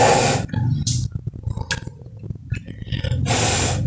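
A woman breathing heavily through the mouth: a long breath at the start and another near the end, with soft clicks of chewing in the quieter stretch between.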